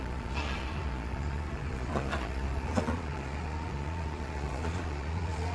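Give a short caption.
Diesel engine of a Caterpillar M318D wheeled excavator (Cat C6.6 six-cylinder) running steadily with a low drone.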